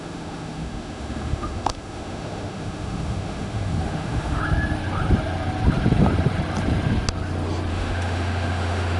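A car driving slowly up over grass and drawing near, its engine running low and getting louder as it comes. A sharp click about one and a half seconds in, and a fainter one near the end.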